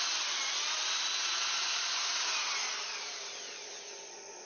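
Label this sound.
electric drill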